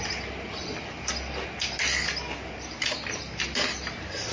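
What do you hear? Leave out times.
Close-up eating sounds of instant ramen noodles: irregular chewing and slurping, with scattered clicks of a fork and spoon against the tray.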